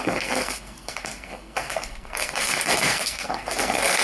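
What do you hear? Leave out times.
Star-print wrapping paper crinkling and rustling in several uneven bursts as a small package is unwrapped by hand.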